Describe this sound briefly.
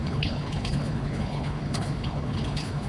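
Powered Wittern vending machine humming steadily, with scattered light metallic clicks and clinks as its keypad and front panel are handled.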